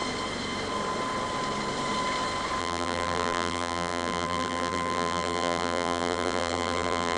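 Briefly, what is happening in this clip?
Cargo helicopter hovering with an underslung load: steady, loud rotor and turbine noise with a constant high-pitched whine that grows slightly stronger and weaker.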